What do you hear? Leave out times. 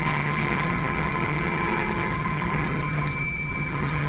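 Open-cockpit sports racing car's engine running hard at speed, heard from the cockpit. Its pitch rises in long pulls.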